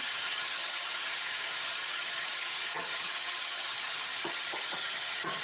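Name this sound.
frying pan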